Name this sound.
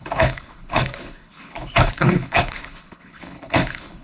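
sewing machine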